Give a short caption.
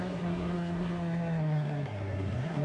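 Polaris RZR Trail S 1000 side-by-side's twin-cylinder engine running steadily under way, heard from inside the open cab, with gravel and wind noise.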